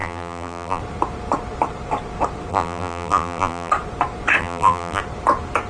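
Imitated horse hoofbeats for a trot: an even run of light clicks, about three a second, growing louder in the second half.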